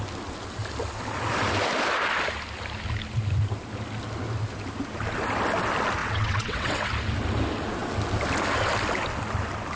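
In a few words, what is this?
waves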